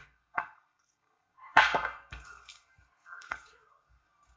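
Homemade rice slime squished and pressed by hand in a plastic tub: a few short, wet handling sounds, the loudest about two seconds in.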